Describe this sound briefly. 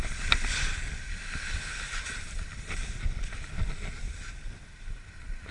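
Wind and movement buffeting a body-mounted GoPro Hero3's microphone while skiing over snow: an uneven low rumble with a hiss that swells and fades.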